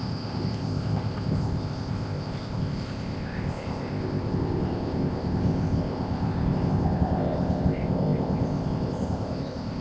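Insects droning steadily at one high pitch, over a low background rumble.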